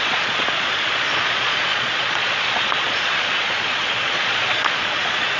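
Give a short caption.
Steady hiss of quiet swamp-woods ambience, broken by a few brief sharp ticks or snaps.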